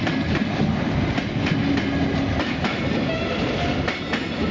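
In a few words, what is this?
freight train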